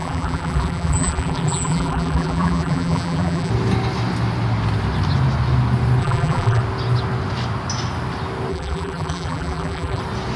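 Steady low outdoor rumble, with a few light clicks and three very brief high chirps about a second in and near the end.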